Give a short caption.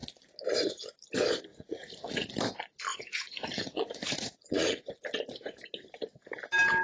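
Close-miked eating of spicy seafood-boil king crab legs: irregular chewing, wet squishing and crackling of crab shell. Now and then a clink against a glass bowl.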